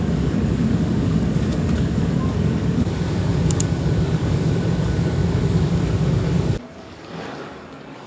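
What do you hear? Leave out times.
Steady low roar of an airliner's engines and airflow, heard from inside the cabin in flight.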